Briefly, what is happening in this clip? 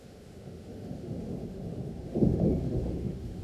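Rain with rolling thunder from a thunderstorm recording. Faint rain hiss.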